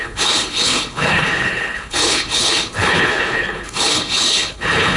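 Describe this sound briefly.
A man doing Xi Xi Hu qigong breathing at a quickened pace.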